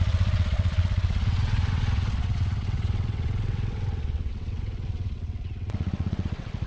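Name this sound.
motorcycle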